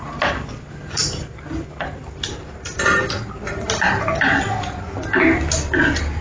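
Eating sounds at close range: chewing on mouthfuls of beef intestine, with chopsticks clicking against wooden bowls several times.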